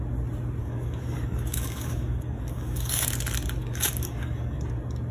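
Plastic piping bag of flood icing crinkling as it is gripped and squeezed, in short rustles about one and a half and three seconds in, over a steady low hum.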